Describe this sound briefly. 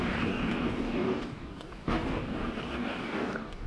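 Mountain bike riding down a dirt jump line: wind buffeting the microphone over the rumble of knobbly tyres on dirt, with scattered knocks and rattles from the bike over bumps and landings.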